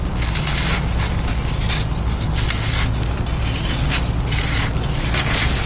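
Dry sand-and-charcoal block being crumbled and squeezed between fingers over loose sand: faint gritty crunching with many small, scattered crackles.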